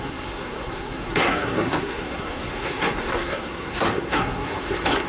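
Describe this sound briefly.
A series of short clicks and knocks while a stainless steel kitchen sink is being cleaned.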